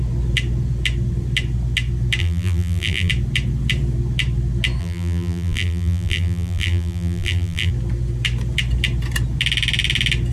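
Polarstar Jack HPA engine's solenoid clicking faintly as the trigger is pulled: single clicks every half second or so, then a short full-auto burst of very rapid clicks about nine and a half seconds in and a quicker run of clicks near the end. The trigger contact is being tested for firing.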